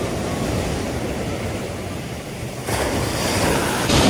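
Ocean surf breaking and washing up a sandy beach, with a louder wave crashing about three seconds in.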